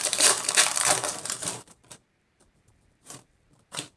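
Foil Pokémon booster pack wrapper crinkling as it is opened and handled, for nearly two seconds. It then falls quiet, broken by three short crinkles as the cards are slid out of the pack.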